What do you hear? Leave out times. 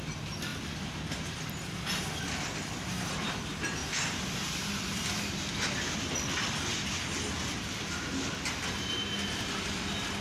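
Diesel freight train rolling slowly past: the locomotives' engines drone steadily under the rumble of the wheels, with scattered clicks and clanks from the freight cars passing over the rails.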